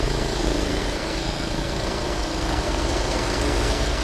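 An engine running steadily with a wavering hum over a continuous low rumble.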